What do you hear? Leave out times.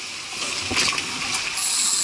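Small sailboat's hull rushing through choppy water, with waves slapping and splashing against it and wind buffeting the microphone.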